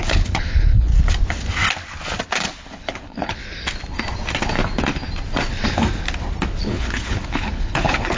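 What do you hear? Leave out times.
Dog attacking a plastic plant pot on snowy ground: a busy run of irregular knocks, scrapes and crunches as the pot is shoved and tipped over and the dog's paws work the snow.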